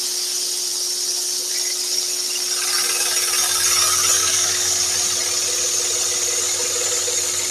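Scroll saw running, its blade reciprocating as it cuts along a marked line in an oak board, with a steady hum and hiss. The cutting sound fills out and grows a little louder about two and a half seconds in as the blade bites into the wood.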